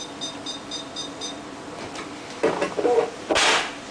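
Canon BJC-5000 inkjet printer beeping: a quick run of about eight short high beeps in the first second and a half. Then plastic clattering, and a short loud clunk as the printer's top cover is shut, the loudest sound, about three and a half seconds in.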